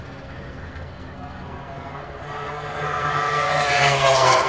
Silverstone Circuit, Towcester, UK - British Motorcycle Grand Prix 2018 ... moto grand prix ...
British Motorcycle Grand Prix 2018 ... moto grand prix ... qualifying two ... national pits straight ... lavalier mics clipped to baseball cap ...